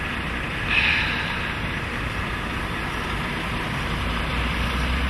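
Steady outdoor background noise, a rushing hiss over a low rumble that grows louder near the end, with a brief brighter hiss about half a second in.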